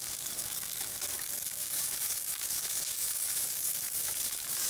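Halved mushrooms sizzling in hot oil in a stainless steel skillet over a high gas flame. Metal tongs click against the pan a few times as the mushrooms are turned.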